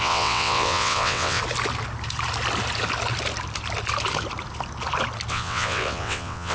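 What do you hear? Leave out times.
Water splashing and sloshing in many short, irregular bursts as a hooked largemouth bass thrashes at the surface beside the kayak and a hand reaches in to grab its lip.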